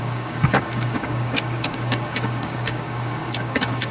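Light metallic clicks and taps from handling a small metal gear-and-motor assembly and turning a screwdriver in its screws, with one sharp knock about three-quarters of a second in. A steady low hum runs underneath.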